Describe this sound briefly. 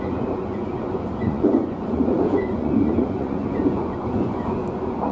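Running noise inside a Tobu 30000 series electric train car.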